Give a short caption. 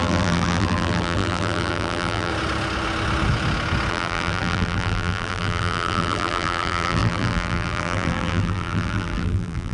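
Heavy diesel bus engines running.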